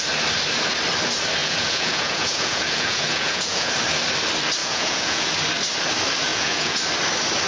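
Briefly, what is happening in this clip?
Single-colour printer with rotary die cutter for corrugated board running.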